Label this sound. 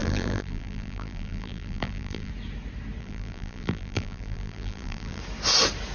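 cooking pot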